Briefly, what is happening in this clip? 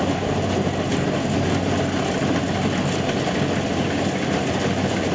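Kubota combine harvester running steadily, its diesel engine hum under the clatter of the cutting and threshing machinery.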